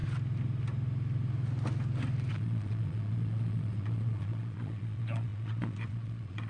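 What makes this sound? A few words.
truck engine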